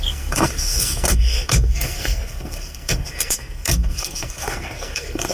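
Plastic trim cover being pressed and snapped into place around a car stereo head unit: several sharp clicks and taps, irregularly spaced.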